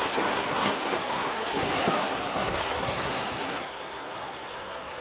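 Sea waves washing against a rocky shoreline, with wind buffeting the microphone; the wash eases slightly near the end.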